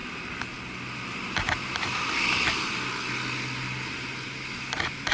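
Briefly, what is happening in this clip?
Muffled road traffic heard while cycling beside a busy street, with cars swelling past several times, and frequent sharp knocks and rattles. The sound is dulled by the action camera's waterproof housing.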